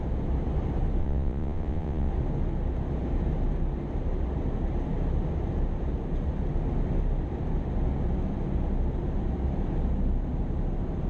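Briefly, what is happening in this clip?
Heavy construction machine's engine revving up.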